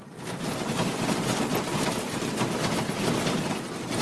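Cabin noise inside a Toyota Land Cruiser driving fast over a rough desert dirt track. The engine and tyres rumble, with frequent knocks and rattles from the jolting, and the noise swells up about half a second in.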